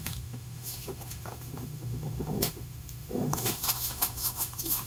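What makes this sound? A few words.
trading cards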